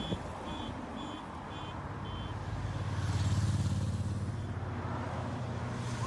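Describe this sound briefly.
Race convoy cars driving past with their engines running.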